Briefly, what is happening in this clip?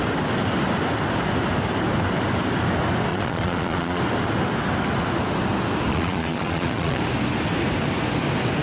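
Steady rush of seawater flooding across a paved street and pouring over low walls and curbs as the sea surges inland.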